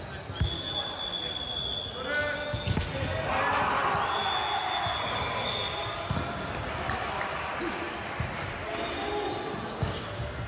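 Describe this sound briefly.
A volleyball rally in a large, echoing hall: sharp hits and bounces of the ball, sneakers squeaking on the hardwood court, and players shouting to each other.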